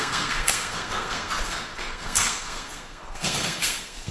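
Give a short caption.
Airsoft guns firing rapid full-auto bursts, a fast buzzing rattle.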